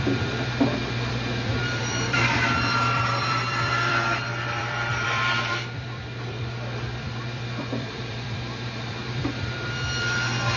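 Table saw running with a steady motor hum, its blade cutting into the wall of a wooden box twice: a pass from about two to five and a half seconds in, and another starting near the end. The box is turned between cuts, which are set shallow to leave a thin ribbon holding the lid on.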